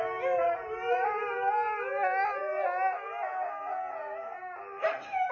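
Huskies howling in long, wavering, overlapping howls. The howling breaks briefly with a sharp noise about four and a half seconds in, then resumes.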